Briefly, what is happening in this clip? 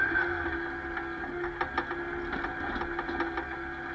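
Excavator running under load, a steady hydraulic whine over the engine, with scattered sharp clicks and knocks as the bucket and hydraulic thumb grip and work a tree stump.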